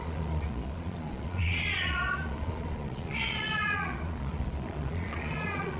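Cat meowing three times, each meow short and falling in pitch.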